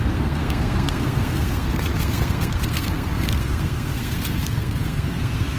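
Dry leaf litter crackling a few times about two to four and a half seconds in as young monkeys move and forage on it, over a steady low rumble.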